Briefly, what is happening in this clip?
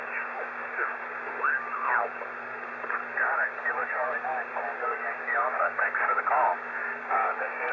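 Speaker audio from the AD5GH Express Receiver, a homebrew HF amateur-band receiver in upper-sideband mode, as its tuning dial is turned up through the 20-metre band. There is a steady, narrow-band hiss of band noise, and garbled single-sideband voices slide up and down in pitch as the tuning sweeps past them.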